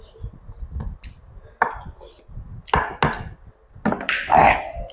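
Close-miked eating of chicken curry by hand: chewing with several sharp crackling clicks and wet smacks. The loudest comes about four and a half seconds in.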